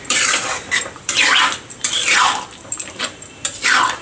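Metal spatula stirring thin, watery curry gravy in a kadai: about five wet swishes and scrapes, roughly one every 0.7 s, as freshly added water is mixed into the masala.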